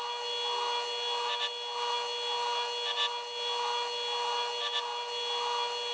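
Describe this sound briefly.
Wooden sharpening jig and a carbide-tipped circular saw blade handled and slid on a cast-iron table saw top: scattered knocks and rubs.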